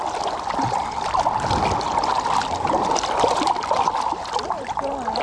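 Shallow seawater splashing and sloshing around a hand-held jack crevalle as it is worked back and forth in the shallows to revive it, with uneven little splashes throughout.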